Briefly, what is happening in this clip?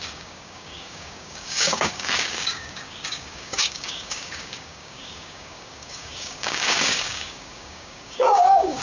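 Turf being cut and lifted with a long-handled digging tool.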